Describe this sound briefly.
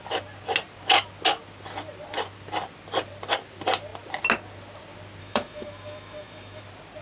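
Red aluminium stovetop moka pot being unscrewed by hand.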